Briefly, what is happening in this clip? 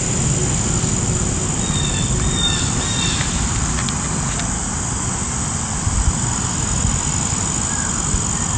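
Steady, high-pitched insect chorus of crickets trilling without a break, over a low outdoor rumble.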